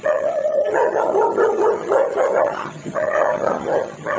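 A dog whining and howling: a run of high-pitched cries broken by short pauses.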